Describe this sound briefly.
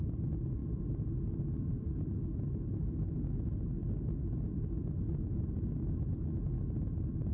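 Cabin noise of a Boeing 737-8 MAX during takeoff, its CFM LEAP-1B engines running: a loud, steady low rumble with a faint steady whine above it.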